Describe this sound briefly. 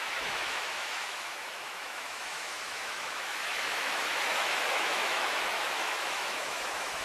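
Small waves washing onto a sandy beach.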